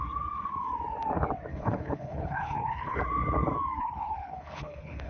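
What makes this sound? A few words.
siren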